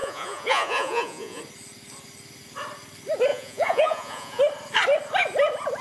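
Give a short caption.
Dogs barking and yipping in repeated bouts of quick calls, with short quieter pauses between the bouts.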